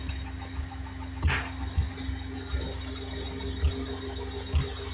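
A few sharp computer mouse clicks, spaced unevenly, over a faint steady electrical hum.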